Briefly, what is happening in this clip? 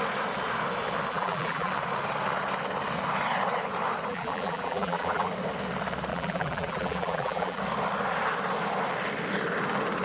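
Alouette II helicopter's gas-turbine engine and main rotor running as it lifts off and hovers low. The sound is steady.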